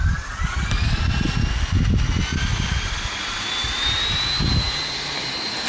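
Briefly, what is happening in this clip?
Electric motor and rotor blades of a Walkera 22E micro RC helicopter spinning up with a rising whine.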